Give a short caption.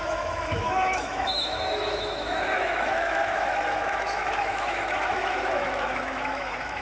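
Game sound from an indoor basketball court: a basketball bouncing on the wooden floor and players' voices calling out in the hall.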